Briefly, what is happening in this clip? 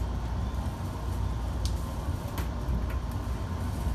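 Train running noise heard from inside the passenger car as it pulls away from a station.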